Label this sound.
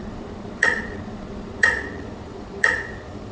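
metronome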